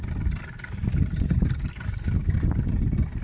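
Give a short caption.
Small fishing boat's outboard engine running steadily while underway, under gusty wind rumbling on the microphone.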